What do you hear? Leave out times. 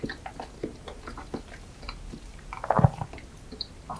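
Close-miked chewing of chocolate-glazed layer cake, with many short wet mouth clicks.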